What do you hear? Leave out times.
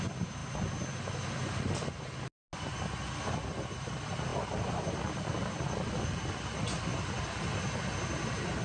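Steady low drone of a riverboat's diesel engine under way, over a rush of water along the hull.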